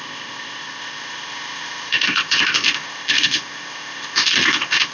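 Typing on a computer keyboard: quick runs of key clicks in three short bursts, starting about two seconds in, the last burst the loudest.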